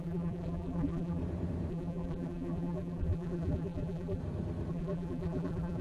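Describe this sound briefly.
Ford F-150's 5.4-litre V8 cold-starting, heard at the tailpipe.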